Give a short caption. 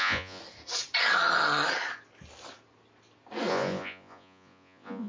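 A boy coughing and gagging in three loud, harsh bursts.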